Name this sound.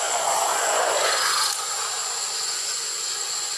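vehicle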